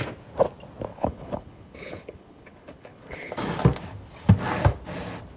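A few faint clicks and soft rustles close to the microphone, with a denser patch of clicks and rustling about three and a half to four and a half seconds in.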